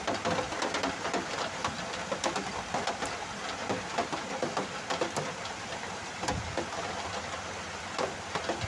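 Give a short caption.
Steady rain falling, with many irregular sharp ticks of drops striking a hard surface close by.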